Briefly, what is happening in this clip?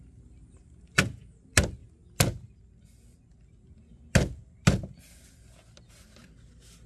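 Plastic license plate light housing being pressed and knocked into a tight-fitting opening in a carbon fiber trunk lid.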